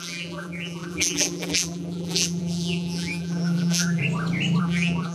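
Olive-winged bulbul (kapas tembak) calling in a run of short, harsh, rough notes, about three a second, over a steady low hum.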